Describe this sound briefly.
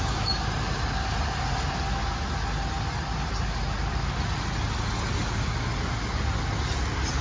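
Heavy diesel earthmoving machinery running steadily with a deep engine drone.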